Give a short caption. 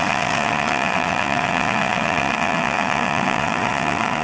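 Fire engine's engine running at a steady pitch.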